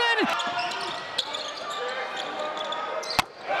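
Basketball game sound in an arena: crowd din with the ball bouncing on the hardwood court. A commentator's voice trails off at the start. Near the end a sharp click and a brief drop in level mark a splice between highlight clips.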